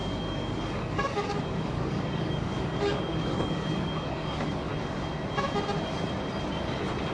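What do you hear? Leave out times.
Heavy earthmoving machinery's diesel engine running steadily at a low pitch, with scattered metal clanks.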